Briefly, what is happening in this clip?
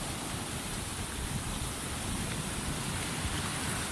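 Surf breaking and washing over a shallow rocky reef, a steady rush of foaming water.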